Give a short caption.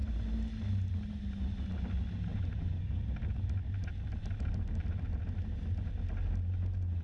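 Snowmobile engine running at a steady cruising pace, heard from on board, its pitch rising and falling a little, with wind rumbling on the microphone.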